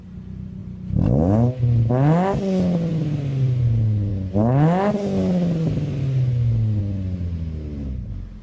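Mitsubishi Lancer GT exhaust as the engine is revved from idle: two quick revs about a second in, the pitch sinking slowly, then another sharp rev about four and a half seconds in that falls away gradually and settles back to a steady idle near the end.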